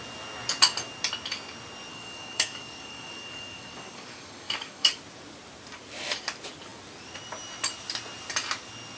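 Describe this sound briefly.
A ratchet wrench working bolts on an engine's cylinder head, giving sharp metallic clicks in irregular short runs, with the odd louder knock of steel on steel.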